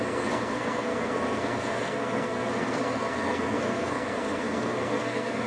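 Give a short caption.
A metal lathe running steadily while a high-speed steel tool takes a light finishing pass on a soft lead bar. The drive gives a constant hum made of several fixed tones, with no knocks or chatter.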